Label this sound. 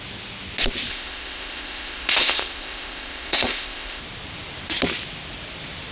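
airsoft pistol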